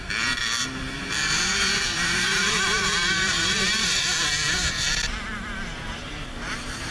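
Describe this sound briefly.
Small two-stroke youth motocross bikes racing past, their high-pitched buzzing engines revving up and dropping back with each shift and landing, growing louder and fading as several bikes pass.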